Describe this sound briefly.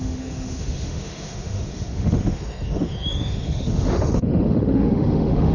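Helicopter noise: a UH-60 Black Hawk's turbine and rotor sound.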